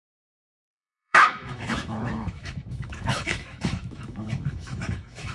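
Silence for about a second and a half, then two Pembroke Welsh corgis play-fighting start abruptly and loudly: growling and panting with quick, irregular short sounds.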